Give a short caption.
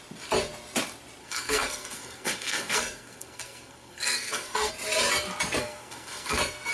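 Steel pedestal stand carrying a bench grinder being rocked and walked across a concrete floor.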